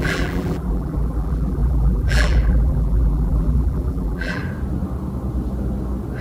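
A woman's breath, exhaled in four short puffs about two seconds apart, in time with her abdominal crunches, over a faint low hum.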